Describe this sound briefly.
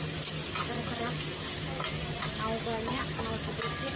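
Shallots and chillies sizzling as they are sautéed in a nonstick wok, stirred with a wooden spatula that scrapes and clacks against the pan at irregular moments over a steady hiss.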